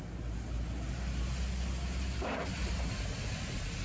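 Steady low rumble inside a car's cabin, with one short sound about two and a half seconds in.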